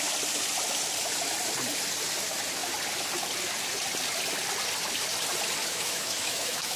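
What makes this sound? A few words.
water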